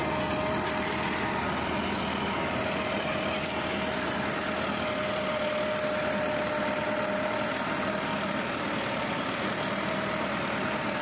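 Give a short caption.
Massey Ferguson 385 tractor's four-cylinder diesel engine running steadily, with a constant whine riding over it.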